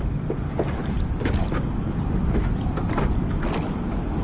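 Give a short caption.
Choppy water lapping and splashing against a stand-up paddleboard, with irregular small slaps and wind buffeting the microphone.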